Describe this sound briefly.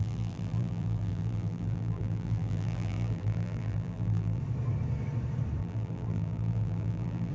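Truck engine and road noise heard from inside the cab while driving on a wet highway: a steady low drone.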